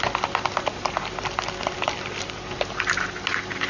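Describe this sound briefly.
Applicator brush stirring permanent hair-dye cream in a plastic mixing tray.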